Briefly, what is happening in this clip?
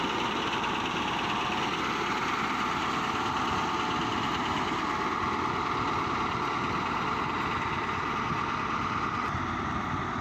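Diesel engine of a Caterpillar 140H motor grader running steadily as the grader works, its blade spreading gravel.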